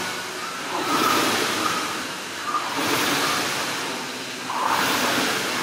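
Air-resistance rowing machine's fan flywheel whooshing with each drive stroke: a surge of rushing air about every two seconds, three times, fading between strokes.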